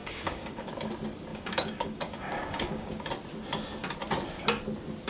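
A steel hand tool clicking and scraping against the aluminum header and crimp tabs of a car radiator as they are pried and bent open, in irregular taps with a louder cluster of clicks near the end.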